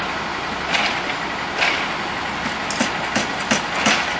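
Construction-site machinery engine idling steadily, with a couple of single knocks and then, a little over halfway through, a run of regular hammer blows, about three a second, as workers build the wooden concrete forms.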